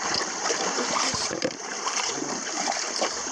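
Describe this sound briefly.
Shallow river water running and splashing around people and elephants standing in it.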